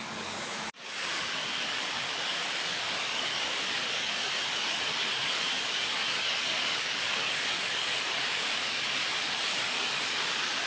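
Heavy rain on a corrugated metal roof: a loud, steady hiss, cutting out briefly about half a second in and again near the end.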